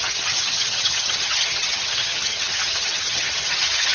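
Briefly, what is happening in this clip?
Spanish mackerel (ikan tenggiri) steaks frying in hot oil in a wok: a steady sizzle with a crackle of many small pops.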